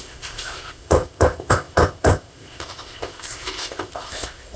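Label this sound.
tapping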